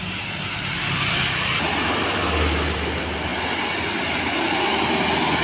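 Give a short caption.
Diesel cargo trucks passing close by one after another, engine and tyre noise swelling and fading as each goes past.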